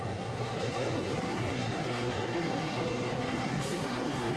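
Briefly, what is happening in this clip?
Kansas City Southern freight locomotive's air horn sounding a multi-tone chord.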